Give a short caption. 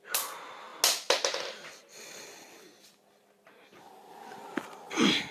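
A marble rolling and clattering over hard surfaces.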